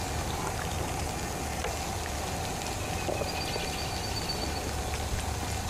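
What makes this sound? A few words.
water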